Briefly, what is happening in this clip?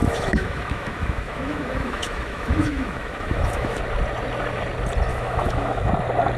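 Swim spa water churning, heard muffled from under the water.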